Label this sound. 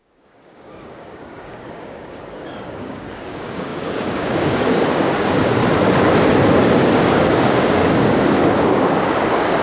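ocean waves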